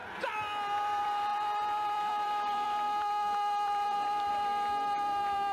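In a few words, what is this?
commentator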